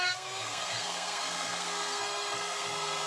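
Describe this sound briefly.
Router running in a benchtop router table with a steady high whine while oak pieces are fed across the bit.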